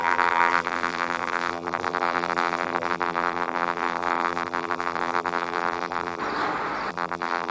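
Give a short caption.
Steady outdoor road-traffic noise, with a few short horn toots at scattered moments and abrupt jumps where clips are cut together.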